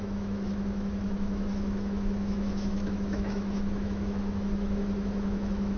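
Hot water poured from a steel tumbler into a pot of marinated chicken: a steady hiss of pouring liquid, over a constant low hum.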